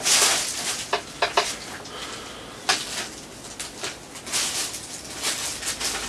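Handling noise: items being gathered and moved about, with rustling and several light clicks and knocks as things are picked up and set down.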